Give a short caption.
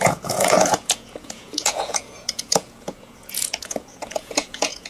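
Cardboard shipping case being handled and turned over on a table.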